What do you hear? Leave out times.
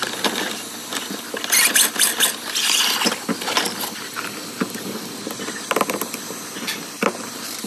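Hands working on an RC rock crawler's wheels and small parts.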